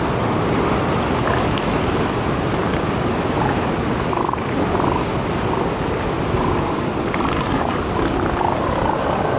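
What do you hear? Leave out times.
Northern elephant seals on a crowded haul-out beach giving short calls here and there.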